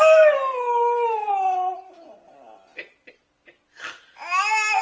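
Husky-type dog 'talking': a long, wavering howl-like call that slides down in pitch and trails off about one and a half seconds in, then a pause, then another drawn-out call starting near the end.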